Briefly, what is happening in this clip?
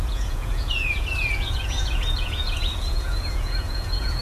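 Wild songbirds calling in the background.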